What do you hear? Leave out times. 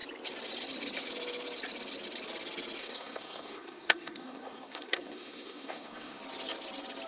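Sandpaper on a hand-held disc rubbing over a teak wooden golok sheath and handle: a steady, scratchy hiss broken by short pauses, with a few light knocks.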